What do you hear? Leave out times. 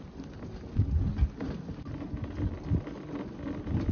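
Boat engine running steadily with a low hum, with wind buffeting the microphone in uneven gusts.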